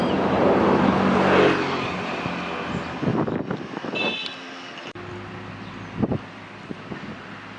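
A motor vehicle passes, growing louder to a peak about one and a half seconds in and fading away over the next couple of seconds.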